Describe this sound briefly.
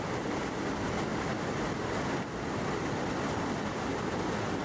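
Waterfall pouring over rock into a pool: a steady, loud rush of water.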